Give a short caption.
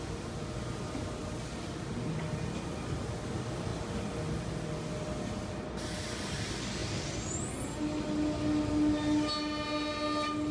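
C.R. Onsrud Panel Pro CNC router running, with a steady rushing machine noise.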